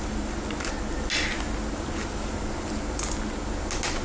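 A few faint, sharp clicks at irregular intervals, some in quick pairs, over a faint steady low hum.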